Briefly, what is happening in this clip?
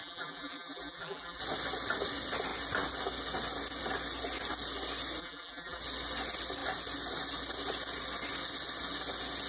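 Chopped red onions sizzling in oil in a pot, a steady hiss, with a plastic spatula scraping and knocking against the pot now and then as they are stirred.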